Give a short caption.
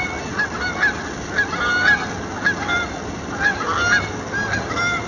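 Geese honking, many short calls overlapping and repeating at an uneven pace.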